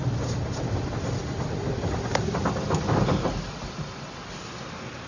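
Soft-touch foam brushes of an Autec Evolution car wash spinning against the car, heard from inside the cabin. There is a loud low rumble with a few ticks, which falls away about three seconds in to a quieter hiss.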